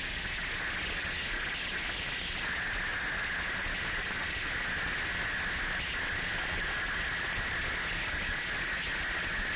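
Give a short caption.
Snowmobile running at a steady cruising speed, heard from the rider's seat as a constant rushing hiss of wind and engine, with a steady high whine running through it.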